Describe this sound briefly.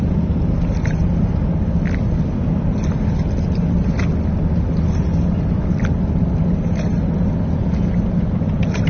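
A boat moving on a river: a steady low engine hum under the rush of water.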